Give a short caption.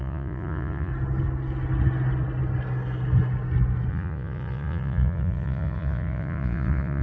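Cessna 172N light aircraft flying overhead.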